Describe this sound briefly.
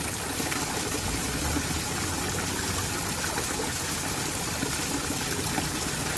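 Small garden waterfall: several thin streams of water falling down a rock face and splashing steadily into a shallow lily pond.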